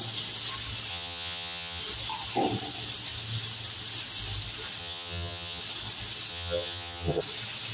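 Chicken pieces and chopped tomato sizzling in a wok, a steady hiss, with a light knock about two and a half seconds in and a sharp click near the end.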